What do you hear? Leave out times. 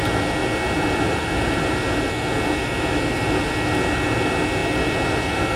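Jet airliner in flight, heard from inside the passenger cabin: a steady rush of engine and air noise with a few high steady whining tones over it.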